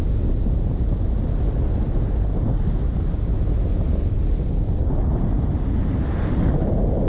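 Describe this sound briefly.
Heavy wind buffeting the microphone of a camera moving along the road.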